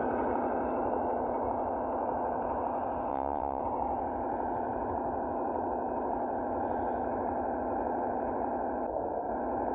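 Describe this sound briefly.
Engine sound of a 1:12 scale Cross RC ZIL-131 model truck: a steady V8 truck-engine drone from the model's sound module.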